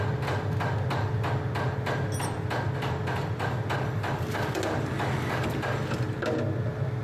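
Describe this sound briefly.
Pillar drill press running with a steady hum while drilling a steel truck axle flange through a jig.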